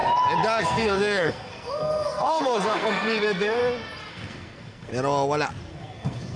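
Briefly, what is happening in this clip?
Basketball game sounds on an indoor hardwood court: the ball bouncing as players dribble it.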